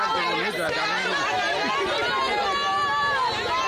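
A crowd of distressed people crying out and shouting at once, many voices overlapping, in grief and consternation.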